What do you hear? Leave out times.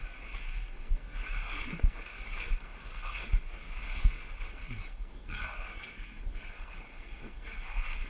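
A person wading through waist-deep muddy water, the water sloshing and splashing continuously with each stride, with irregular low thuds from the steps.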